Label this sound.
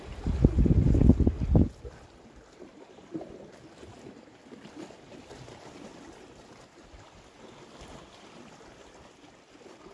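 wind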